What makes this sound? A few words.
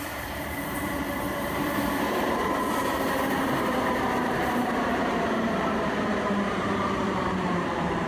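light-rail train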